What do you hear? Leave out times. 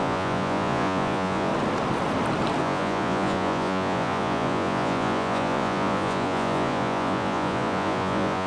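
Fast river current rushing steadily over rocks and shallow riffles.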